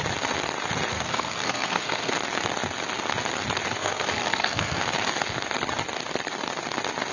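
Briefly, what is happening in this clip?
River water rushing steadily, heard as an even, unbroken hiss.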